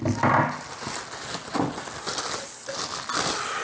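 Monitor packaging being handled as parts are lifted out: crinkling and rustling with a few light knocks.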